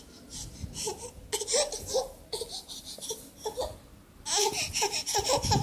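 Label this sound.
baby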